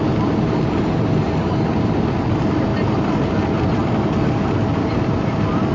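Steady cabin noise of a Boeing 777-200 in cruise, heard by the window: an even rumble of engines and airflow with a faint steady hum.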